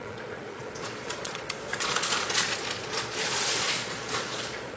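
Crinkling and rustling of a bag of dry pancake mix while one cup is measured out, with light scattered clicks. The rustling thickens from about one and a half seconds in for a couple of seconds.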